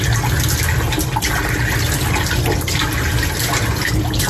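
Tap water running into a bathroom sink while water is splashed onto the face, with scattered small splashes and drips.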